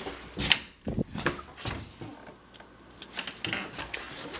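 A scatter of knocks, clicks and rattles from an interior door being handled and opened, with one louder knock about half a second in.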